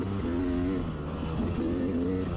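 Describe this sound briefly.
Dirt bike engine revving up and rolling off over and over as it is ridden along a trail.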